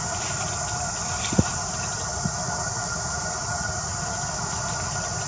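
Steady outdoor background of constant high-pitched droning over a low rumble. Two soft low knocks stand out, the louder a little under one and a half seconds in and a fainter one about a second later.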